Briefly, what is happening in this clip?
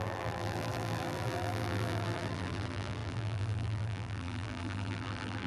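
Diesel-electric locomotive working a train, its engine droning steadily throughout.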